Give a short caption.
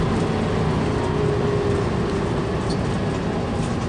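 Diesel engine of a preserved AEC double-decker bus, heard from inside the lower saloon.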